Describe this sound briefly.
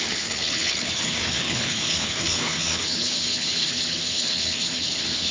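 Electric angle grinder running under load, its disc grinding the edge of a steel plate to clean it up: a steady motor whine over the grinding of disc on metal.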